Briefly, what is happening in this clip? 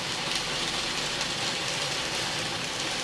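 N-gauge model freight train running around a tight curve of track: a steady hiss of many small wheels rolling on the rails.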